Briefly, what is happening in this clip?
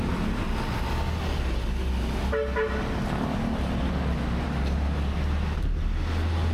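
Busy city street traffic.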